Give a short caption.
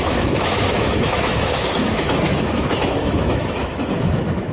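JR Shikoku 2700 series diesel limited express passing close by, its wheels clattering over the rail joints.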